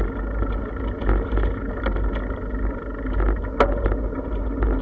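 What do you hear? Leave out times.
Bicycle rolling over brick paving, heard through a camera mounted on the bike: a steady, muffled rumble of tyres and frame vibration with wind on the microphone.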